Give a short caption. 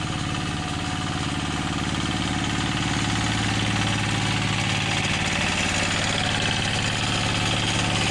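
Yanmar diesel engine of a two-wheel hand tractor running steadily under load as it plows a flooded rice field.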